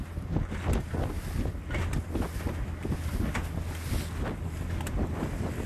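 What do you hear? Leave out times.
Wind buffeting the microphone on a Sioux Trucker 4.50 boat running through choppy waves, with the hull slapping and splashing on the chop again and again over a steady low rumble.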